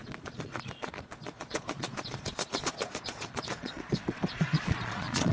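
Booted footsteps crunching quickly and evenly across gravel. About five seconds in comes a louder clatter as the storm door is opened, with the metal milk bucket in hand.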